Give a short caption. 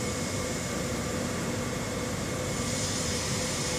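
Jooke template sewing machine running idle between sewing cycles: a steady mechanical hum with a constant whine.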